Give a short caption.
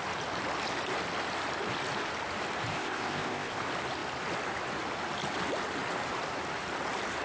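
Stream water running steadily, a constant rushing wash.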